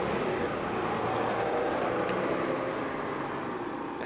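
Winnipeg Transit bus driving past, a steady engine and road noise that slowly fades toward the end.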